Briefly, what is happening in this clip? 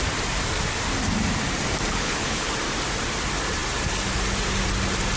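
Heavy thunderstorm rain pouring down steadily on pavement, grass and trees, with water running over the flooded ground.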